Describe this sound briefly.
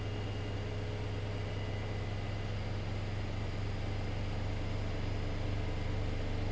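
Bosch Exclusiv Maxx Comfort WFR160A front-loading washing machine in its final spin, the drum speeding up toward 1600 rpm.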